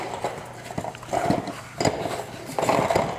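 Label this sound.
parts handling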